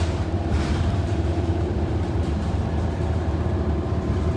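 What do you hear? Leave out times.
Cabin sound aboard a New Flyer Xcelsior XD40 diesel bus under way.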